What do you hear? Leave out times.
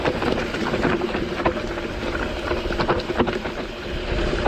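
Mountain bike descending a rocky trail of loose volcanic rock: tyres grinding and rattling over the stones, with many small knocks from the bike and a steady hum underneath.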